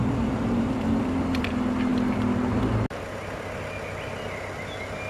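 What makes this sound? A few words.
vehicle engine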